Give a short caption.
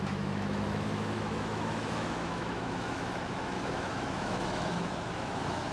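City street traffic.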